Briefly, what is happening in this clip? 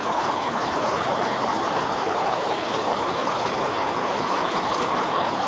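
Steady rushing of river water spilling over a small cascade into a rock pool, an even noise that holds at one level throughout.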